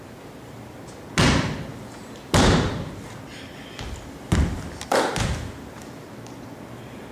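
Foot stomps on a hard floor during a Chen-style tai chi form: four loud thuds, one to two seconds apart, with a fainter one between the second and third, each dying away briefly.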